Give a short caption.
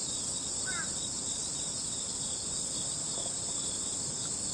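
A steady, high-pitched chorus of insects trilling without a break.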